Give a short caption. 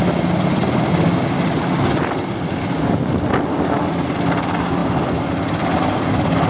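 Large twin-turbine firefighting helicopter, a Super Puma type, with its rotors and turbines running steadily under load as it lifts a filled water bucket off the reservoir and climbs away. The sound carries a steady low hum under continuous rotor-wash noise.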